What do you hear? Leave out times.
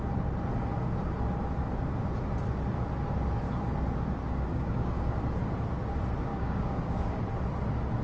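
Running noise inside an E259 series Narita Express car at speed: a steady low rumble of wheels on rail.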